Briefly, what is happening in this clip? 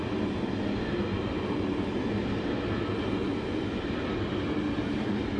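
A freight train of coal hopper cars rolling past, a steady rumble of steel wheels on rail.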